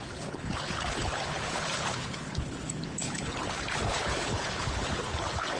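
Water sloshing and splashing around a person's legs as they wade through shallow river water in waders, with an uneven splash at each step.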